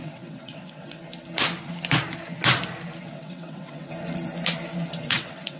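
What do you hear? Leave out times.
Wood logs burning in a fireplace, crackling with irregular sharp snaps and pops, some much louder than others, over a faint steady low hum.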